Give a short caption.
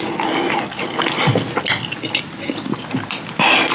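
A man chewing a mouthful of fried chicken close to the microphone: irregular crunches and clicks of the crispy breaded skin between his teeth.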